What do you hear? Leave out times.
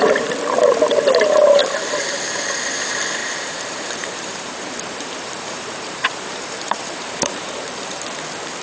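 A scuba diver's exhaled air bubbling out of the regulator underwater.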